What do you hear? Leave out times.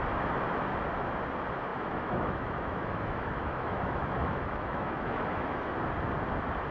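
Madakaripura waterfall's falling water: a steady, loud rushing roar.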